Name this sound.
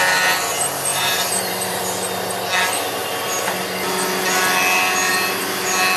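jointer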